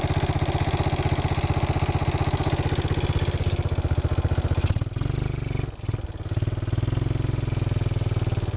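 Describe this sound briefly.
Four-wheeler (ATV) engine idling with a steady, rapid putter.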